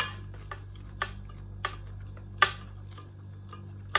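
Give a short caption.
Eating sounds from a person eating shrimp by hand: irregular sharp mouth clicks and smacks while chewing, about eight of them.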